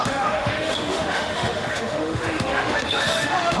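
A basketball bouncing on an outdoor hard court as a player dribbles, a series of sharp knocks at an uneven pace, with spectators' voices around it.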